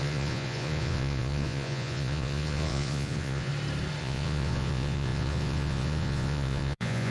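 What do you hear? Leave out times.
Side-by-side utility vehicle's engine running steadily as it drives along a dirt trail, with tyre and wind noise.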